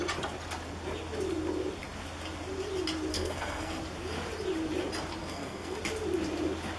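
A pigeon cooing over and over, a rolling coo about every second and a half. Light clicks and taps come from hands working at the orchid pot and its wire.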